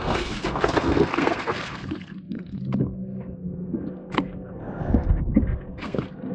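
A small hooked musky thrashing and splashing hard at the surface beside the boat for about two and a half seconds, then water lapping with a few smaller splashes over a faint steady hum.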